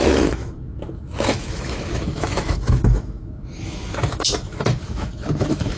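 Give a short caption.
Cardboard box being handled among packing peanuts: scraping and rustling as its packing tape is slit with a blade and its flaps are pulled open, with a few sharp clicks and taps.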